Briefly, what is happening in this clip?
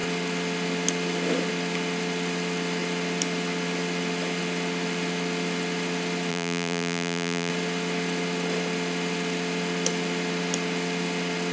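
Steady electrical hum with several fixed tones.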